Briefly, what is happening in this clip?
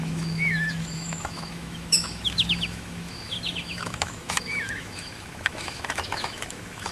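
Baby raccoons chirping and twittering: short high calls that slide downward in pitch, repeated over and over, with scattered small clicks among them.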